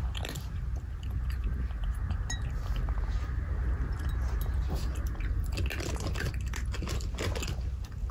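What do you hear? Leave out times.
Orange tabby cat eating from a raised ceramic bowl, chewing and crunching its food in quick irregular bites.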